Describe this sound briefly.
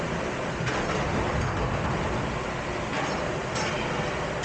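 Commercial dish-room machinery running with a steady loud rumble and hiss.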